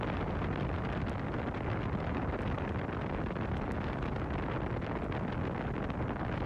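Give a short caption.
Loud, steady rush of wind and road noise inside a moving car, with wind buffeting the microphone.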